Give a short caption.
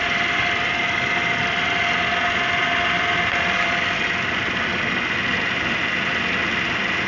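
6x5-inch DC solar water pump running steadily: an even motor whine and hum, with a few sharp clicks along the way.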